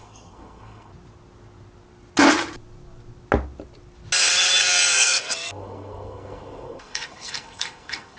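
Hand tools working on metal tricycle parts during assembly. Two sharp knocks about a second apart are followed by a harsh metallic scrape with a ringing tone that lasts about a second and a half. Near the end comes a quick run of small clicks.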